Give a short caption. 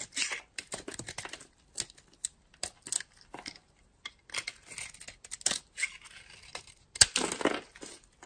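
Dry bar soap being cut and scraped with a snap-off utility knife blade: irregular crisp, crunchy scraping strokes as slices and flakes come off.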